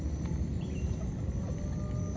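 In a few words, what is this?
monkey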